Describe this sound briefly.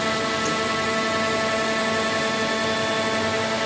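Steady machinery hum: several constant tones over a hiss, unchanging throughout.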